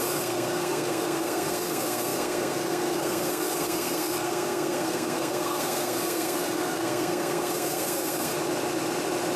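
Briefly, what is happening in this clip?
Belt grinder running.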